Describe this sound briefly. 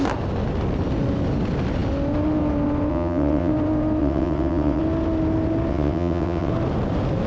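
Honda Ridgeline trophy truck's HRC twin-turbo V6 running hard at speed, holding a steady high note.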